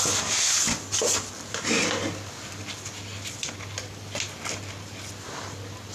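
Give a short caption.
Grapevine cuttings wrapped in grafting film being handled and set into a bottle among others, rustling and knocking against each other and the bottle.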